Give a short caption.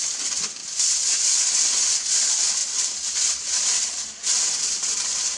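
Aluminium foil crinkling and crackling as gloved hands crumple and tuck it over meat on a metal platter.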